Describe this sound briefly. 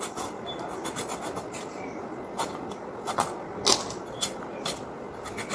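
Pointed gourds being scraped and cut against the blade of a boti, a curved floor-mounted kitchen knife.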